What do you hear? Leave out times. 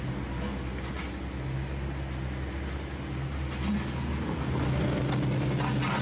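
Diesel truck and bus engines running in road traffic, a steady low hum under tyre and road noise.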